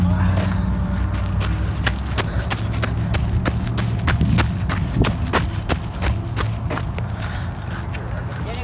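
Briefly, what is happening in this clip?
Quick, repeated footfalls of people running on the ground, with faint distant voices calling, over a low rumble.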